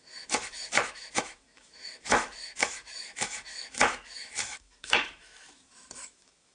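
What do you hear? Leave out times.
Chef's knife chopping red chilli and button mushroom on a wooden cutting board.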